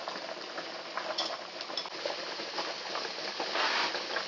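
Shrimp sizzling and crackling in hot basil olive oil in a frying pan, with a brief louder burst of sizzle near the end.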